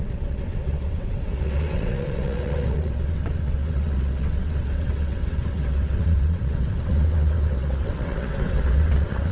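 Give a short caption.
Truck engine running steadily with a deep low rumble as it holds tension on a rope line in a tree removal.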